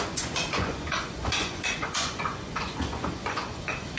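A can of drained fire-roasted tomatoes being emptied into a pan of sausage: a run of irregular light metal clicks and taps, about a dozen, as the can and utensil knock against each other and the pan.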